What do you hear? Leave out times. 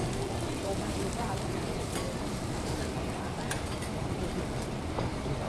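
Beef sizzling steadily on a teppanyaki iron griddle.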